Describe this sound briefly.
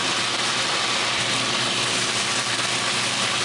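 Flour-dredged boneless short ribs sizzling steadily in hot olive oil in a stainless steel pan as the pieces are turned over, browning to a crust.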